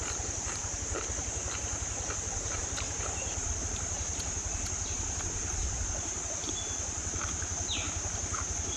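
Steady high-pitched insect chorus over a low rumble of wind on the microphone, with a few faint soft clicks.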